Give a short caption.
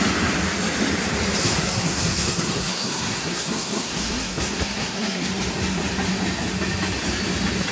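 Cars of a manifest freight train rolling past close by.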